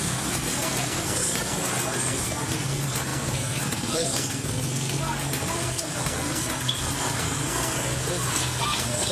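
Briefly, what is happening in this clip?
Scooter engine idling steadily, with indistinct voices talking in the background.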